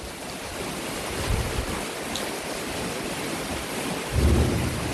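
Steady outdoor hiss of wind, with two gusts buffeting the microphone in low rumbles, about one and a half seconds in and more strongly near the end.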